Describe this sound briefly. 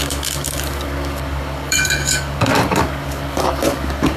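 Small objects being handled: scattered clicks, taps and clinks, a few of them sharp knocks, over a steady low hum.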